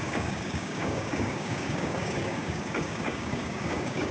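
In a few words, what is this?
train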